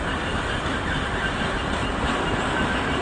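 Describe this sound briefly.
Locomotive-hauled passenger train rolling past on the station tracks: a steady rumble of wheels on rails, with a faint squeal from the wheels.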